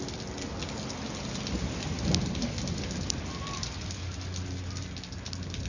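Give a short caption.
Steady rain falling on a concrete patio and gravel: an even hiss with many single drops ticking, over a low steady hum.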